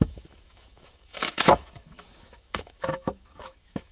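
A mallet knocks once on a froe set in a western red cedar block, then the wood splits apart with a crackling tear as the shake comes off, followed by a few lighter knocks of wood.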